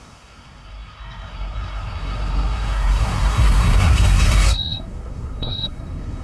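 A rushing swell with a deep rumble builds for about four seconds and cuts off abruptly. A hospital heart monitor then beeps, a short high steady beep just under once a second, in time with the pulse, over a low rumble.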